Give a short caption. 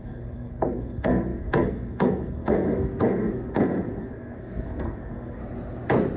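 Ball-peen hammer tapping a ball bearing onto a steel gear shaft, metal on metal, each strike with a brief ring.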